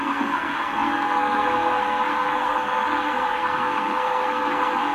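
Steady machine hum and whir with a few faint, steady whining tones. A higher whine comes in about a second in.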